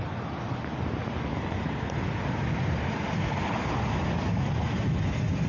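Steady city street traffic noise with wind buffeting the microphone, a little louder about four to five seconds in.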